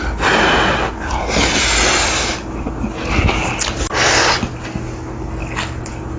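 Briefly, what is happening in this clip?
Close-miked wet chewing and biting of spicy stir-fried pork and rice, with small clicks of chopsticks and mouth sounds.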